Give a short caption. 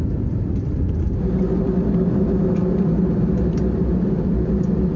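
Steady cabin rumble of an Airbus A321 jet taxiing.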